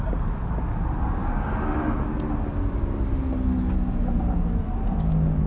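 A motor vehicle passing along the street, its engine note dropping slowly in pitch as it goes by, over a steady low traffic rumble.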